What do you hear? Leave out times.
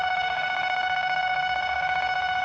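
A loud, steady high-pitched tone with overtones, unchanging throughout, over a faint low rumble.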